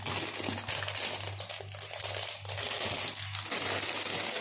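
Crinkling and rustling of lettuce being handled, many small crackles close to the microphone, over a low steady hum.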